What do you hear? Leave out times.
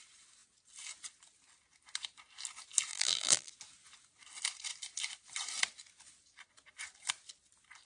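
Dry, papery outer scales and old roots of amaryllis bulbs being scraped, cut and torn away with a knife and fingers.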